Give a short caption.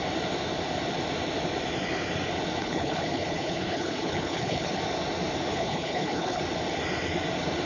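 Vacuum cleaner running steadily, its nozzle held against a dust-clogged CPU cooler fan to suck up the dust being brushed off the blades.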